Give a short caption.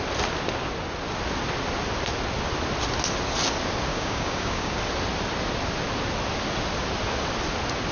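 Forest ambience: a steady rustling hiss of leaves in the wind.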